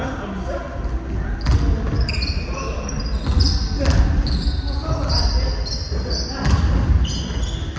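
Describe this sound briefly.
Basketball bouncing and sneakers squeaking on a hardwood court in a large, echoing gym, with players' voices behind.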